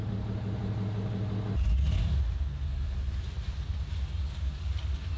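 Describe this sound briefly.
Engine of an OBS Chevy pickup running while the truck is driven, heard from inside the cab as a steady low hum.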